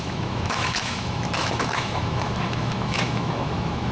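Vinyl wrap film crackling and snapping as it is pulled and worked by hand over a car body panel, with about five sharp snaps over a low steady hum.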